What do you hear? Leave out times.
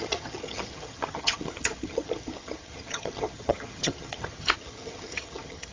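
Close-miked chewing of a bite of Subway sub sandwich with crusty, cheese-topped bread: irregular faint crunches and mouth clicks.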